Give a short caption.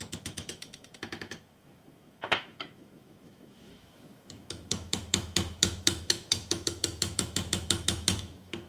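A hammer tapping a pin punch to drive a pin out of a rusty pipe cutter's slider block: two long runs of quick metal-on-metal taps with a short break between.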